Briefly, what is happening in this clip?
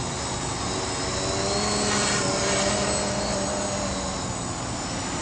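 Witespy quadcopter's electric motors and propellers whining in flight, the pitch wavering up and down as the motors speed up and slow down to hold it steady in high wind.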